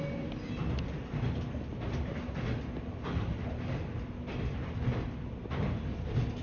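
Inside a moving passenger train: a steady running rumble, with the wheels clacking over rail joints every second or so.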